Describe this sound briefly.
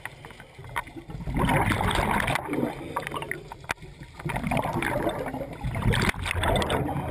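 Scuba diver breathing underwater through a regulator.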